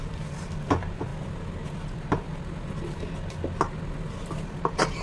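Hands kneading stiff whole-wheat dough in a stainless steel bowl: quiet pressing with a few scattered soft clicks and knocks against the metal bowl.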